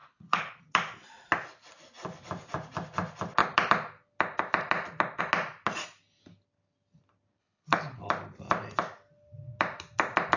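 Kitchen knife chopping garlic cloves on a wooden cutting board: rapid, rhythmic strikes of the blade on the board. It stops for about a second and a half midway, then resumes, fastest near the end.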